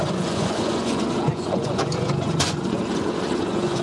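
Boat's outboard motor running steadily, with two sharp knocks about a second and a half and two and a half seconds in.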